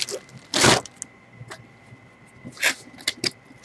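Plastic wrapping crinkling in short bursts as hands handle a bagged jersey, loudest about a second in, with a few quicker rustles near the end.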